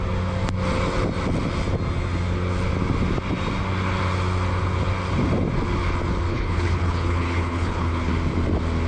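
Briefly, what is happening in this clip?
Ventrac 4500Z compact tractor's engine running steadily while it drives a KX480 snowblower that is throwing snow. It is a continuous drone whose pitch shifts slightly now and then.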